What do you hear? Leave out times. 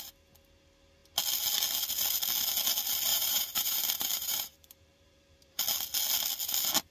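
MIG welder arc crackling and hissing in five bursts as it welds the steel rear floor pan of a car.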